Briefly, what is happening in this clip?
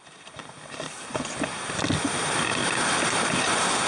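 Titanium alcohol stove burning with its flame in full bloom.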